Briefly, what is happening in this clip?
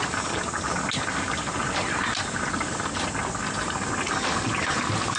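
Pestle working in a mortar, crushing wet ingredients.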